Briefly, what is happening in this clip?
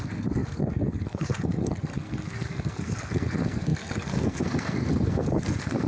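Strong wind buffeting the microphone in a loud, gusting rumble, with small sea waves washing against shoreline rocks.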